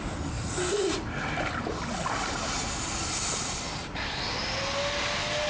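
Water swishing and lapping as a person wades through a pond, with a short splash about half a second in.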